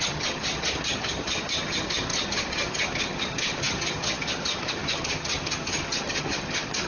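A scalpel blade scraping a stick of white chalk in quick, even, light strokes, about five a second, shaving off fine chalk dust.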